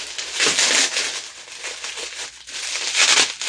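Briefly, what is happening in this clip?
Packaging of a small makeup palette being crinkled and torn open by hand: uneven crackling.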